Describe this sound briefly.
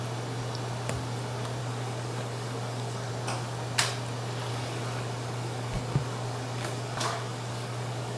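Steady low hum of kitchen ventilation.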